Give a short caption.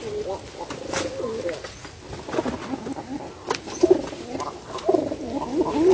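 Domestic racing pigeons cooing in a wooden loft: a string of low, warbling coos one after another. A few light knocks come from the slatted wooden loft door as it is handled.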